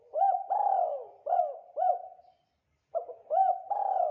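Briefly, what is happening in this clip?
Spotted dove cooing.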